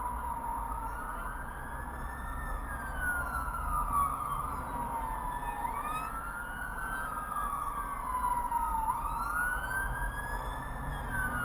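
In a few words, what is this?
siren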